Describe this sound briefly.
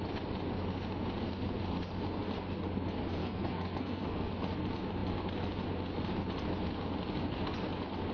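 Steady rush of water spray and sea along a tuna pole-and-line fishing boat's hull, with a low steady engine hum underneath and many small scattered knocks and slaps as tuna are swung aboard onto the deck.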